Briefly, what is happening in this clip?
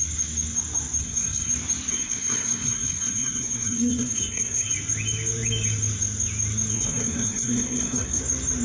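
Insects calling in a steady, high-pitched chorus with an even rhythmic pulse. A few short bursts of bird chirps come and go over a low hum.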